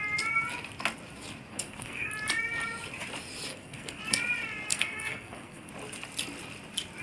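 A cat meowing three times off camera, each meow rising and falling in pitch, with sharp clicks and smacks from people eating by hand in between.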